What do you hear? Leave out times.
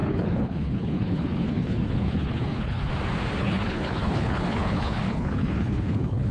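Freefall wind rushing over a skydiver's camera microphone during a tracking dive.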